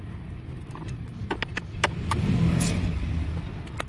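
A few short sharp clicks and knocks as a long screwdriver works at the screws and clips holding a Nissan 370Z's plastic side skirt, over a steady low rumble.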